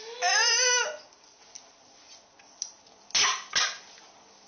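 A girl's loud, wavering, high-pitched cry lasting about a second, a pained reaction to an intensely sour sweet, followed a couple of seconds later by two short, sharp bursts about half a second apart.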